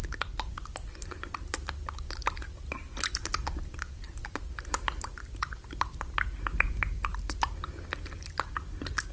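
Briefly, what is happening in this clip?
Close-miked wet mouth sounds, dense clicks and smacks without words, muffled by hands cupped around a furry-windscreen microphone (the ASMR 'fishbowl effect'), over a low rumble.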